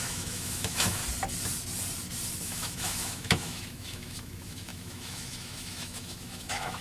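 Cotton rag rubbing wood stain onto an oak tabletop, a soft faint scrubbing that eases off about halfway through. A few light clicks, the sharpest about three seconds in.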